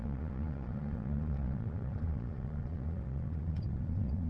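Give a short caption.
VW Touareg's V10 TDI diesel and road noise heard from inside the cabin while driving.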